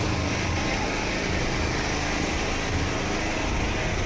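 Electric power generator running steadily, a constant low drone.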